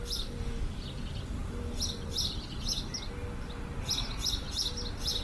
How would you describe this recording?
Sitting on the quayside on World Listening Day watching the mist lift over the boats at Wells. Binaural recording best enjoyed on headphones.